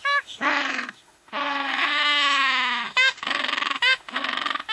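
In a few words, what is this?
cricket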